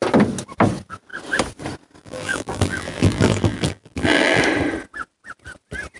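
Scattered clicks, knocks and rustling, with a short burst of hiss about three and a half seconds in. Short high bird chirps repeat in the second half.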